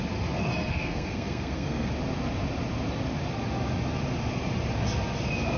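Heavily loaded truck rolling down a ship's steel loading ramp: a steady low engine and rumble, with a short high squeal about half a second in and again near the end, and a sharp bang at the very end.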